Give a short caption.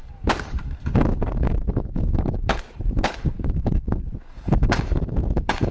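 A pistol fired in a string of sharp shots at irregular intervals, as in a practical shooting stage. Wind rumbles on the microphone underneath.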